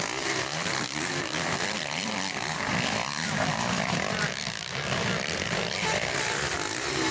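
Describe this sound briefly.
Several motocross bikes revving hard as they race over the track, engine pitches rising and falling and overlapping.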